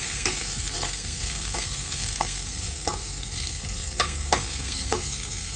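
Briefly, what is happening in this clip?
Coconut oil sizzling in a kadhai with mustard seeds, curry leaves and asafoetida, a tadka being tempered, while a metal spoon stirs and scrapes through the pan with scattered crackles and clicks.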